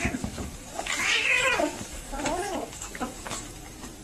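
Kitten meowing faintly: a longer call about a second in, then a shorter, lower one, with a few light scuffles as two kittens tussle on a carpet.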